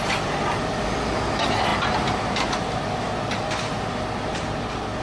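Steady city street noise with vehicles running, crossed by scattered sharp clicks and knocks, the loudest right at the start.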